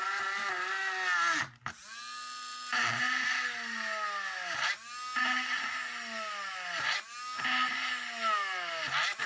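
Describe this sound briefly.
Small corded electric rotary tool whining as it drills a row of holes through a hard plastic car body shell. Its pitch sags each time the bit bites into the plastic and climbs back as it frees.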